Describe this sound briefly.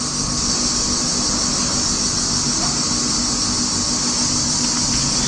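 Steady low machine hum with a constant high hiss over it, unchanging throughout.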